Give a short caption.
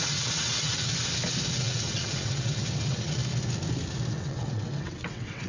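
Olive-oil and herb battuto sizzling hard in a hot black pan of browned vegetable slices.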